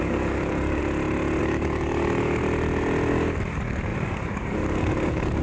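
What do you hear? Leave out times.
Racing kart engine at full race pace.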